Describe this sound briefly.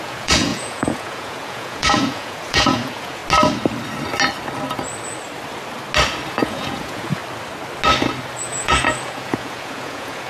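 Hand-held stone hammer striking hot steel on a stone anvil.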